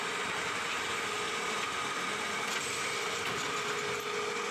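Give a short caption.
Fireworks paper tube rolling machine running: a steady mechanical running noise from its motor and rollers, with a constant whine over it.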